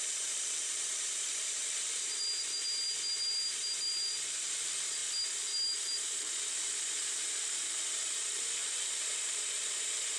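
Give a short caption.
Steady hiss of a mist coolant nozzle spraying the spinning workpiece on a 9x20 benchtop CNC metal lathe.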